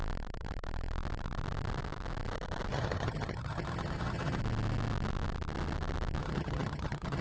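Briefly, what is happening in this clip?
Clipped, blown-out noise at full loudness, like a distorted explosion blast.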